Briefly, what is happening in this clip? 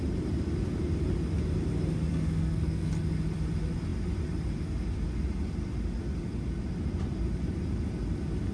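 Inside the cabin of a taxiing Boeing 737-700: its CFM56-7 turbofan engines at taxi power with a steady low rumble.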